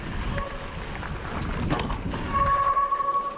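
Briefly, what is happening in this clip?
Specialized Levo e-mountain bike rolling fast down a stony gravel trail: tyres and frame rumble and knock over the stones.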